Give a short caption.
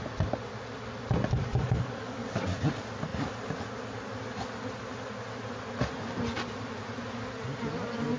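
Honey bee swarm buzzing steadily around and inside a cardboard box.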